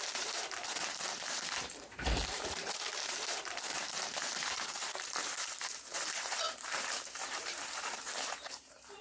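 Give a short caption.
Plastic wrapper of a packet of biscotes crinkling as it is handled, opened and toasts are pulled out.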